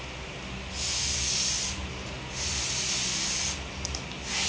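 A woman blowing on a piece of hot fried food to cool it: three long breaths, each about a second, with short pauses between.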